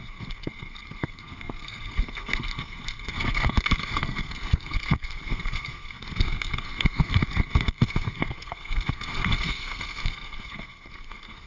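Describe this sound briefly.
Cross-country mountain bike riding fast down a dirt forest trail: tyres rumbling over the ground while the bike rattles with many irregular clicks and knocks over the bumps.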